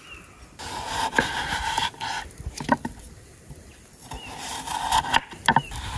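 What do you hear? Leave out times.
A large kitchen knife slices through a peeled raw potato on a wooden chopping board. Crisp cutting strokes each end in a sharp knock of the blade on the wood, about five knocks in all.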